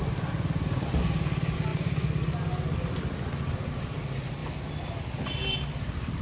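Motorcycle and scooter engines running as they pass along a wet street, a steady low pulsing drone that is strongest in the first few seconds. About five and a half seconds in comes a brief high-pitched tone.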